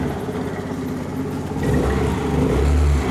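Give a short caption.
Honda Activa 4G scooter's single-cylinder four-stroke engine running and being revved in steady holds, easing off and picking up again a couple of times, with the abnormal noise through the belt-drive clutch side that is put down to a damaged speed (drive) pulley.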